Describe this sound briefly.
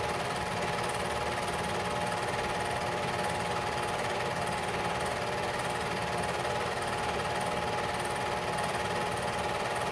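Home-movie film projector running steadily: a fast, even mechanical clatter from the film advancing through the mechanism, with a steady whine from the motor and fan.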